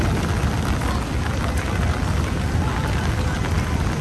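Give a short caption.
Steady rain falling on wet pavement, over a continuous low rumble.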